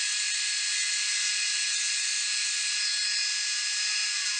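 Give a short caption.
A benchtop bandsaw running and cutting a small wooden piece, in several abruptly joined stretches.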